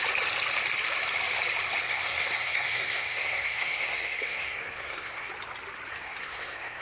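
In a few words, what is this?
stream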